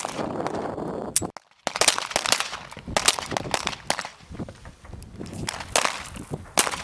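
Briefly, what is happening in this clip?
M9 pistols firing on a range.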